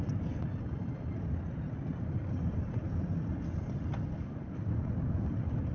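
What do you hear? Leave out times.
Steady low rumble of road and engine noise heard inside a moving vehicle travelling at speed on an expressway.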